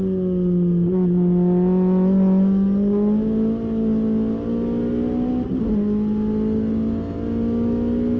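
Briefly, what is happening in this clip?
Datsun 510 race car's four-cylinder engine at racing speed, heard from inside the stripped cabin.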